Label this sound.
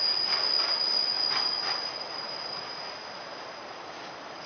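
freight train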